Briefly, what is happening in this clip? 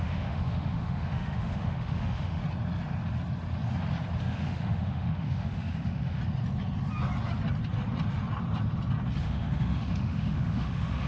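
Model railroad diesel locomotive and ore cars running past on the layout track, a steady low rumble.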